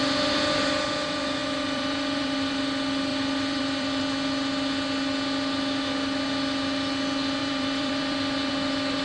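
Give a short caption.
An engine running steadily.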